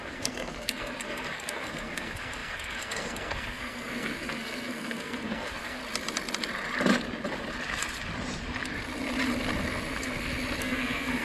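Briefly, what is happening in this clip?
Polygon mountain bike riding a dirt trail: tyres rolling over the ground and the bike rattling over bumps.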